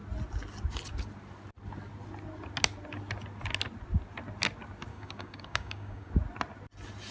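Gloved hands handling a plastic food wrapper and food on a plate: a scatter of small sharp clicks and crinkles, over a faint low hum. It cuts out abruptly twice.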